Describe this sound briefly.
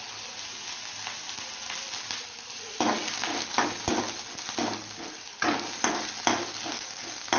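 Chopped onion sizzling in hot oil in a steel kadhai, a steady loud hiss.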